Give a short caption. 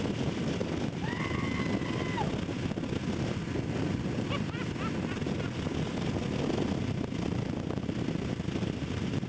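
Boat engine running at towing speed under a loud rush of wind and water spray.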